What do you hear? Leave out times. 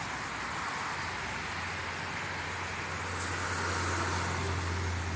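Road traffic beside a busy street, with a low engine rumble swelling and fading as a heavy vehicle passes.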